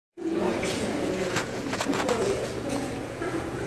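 Gallery room ambience: faint, indistinct voices of other people talking, with a few sharp clicks about a second and two seconds in.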